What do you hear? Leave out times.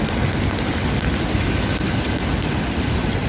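Steady rain falling on open water, with many single drops ticking sharply.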